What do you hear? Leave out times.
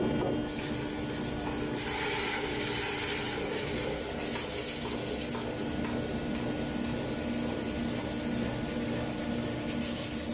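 Steel spinning bars scraping and rubbing against a large metal disc turning on a metal-spinning lathe, over the lathe's steady hum. Spinners judge the forming by this tone: a clear sound is good, a muddy one is not.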